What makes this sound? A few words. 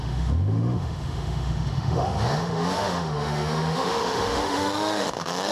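car engine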